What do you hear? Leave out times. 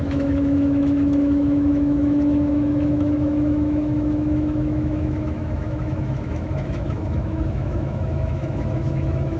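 Cabin noise of the Shanghai Maglev (Transrapid) train accelerating: a steady low rumble with a whine that rises slowly and evenly in pitch as the train speeds up from about 80 to 130 km/h.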